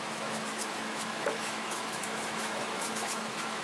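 Two soft knocks, about one and a half seconds in and near the end, as whole peeled onions are handled on a wooden board. Under them runs a steady kitchen background with a low hum and scattered small clicks.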